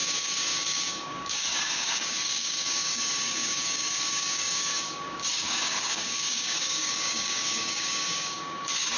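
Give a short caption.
CNC plasma cutter torch cutting sheet steel: a loud, steady hiss of the arc and its air.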